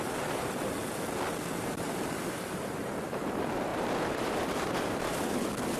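Loud, steady wind rushing over a helmet-mounted camera's microphone on a moving Bajaj Pulsar RS200 motorcycle, with the bike's engine running underneath.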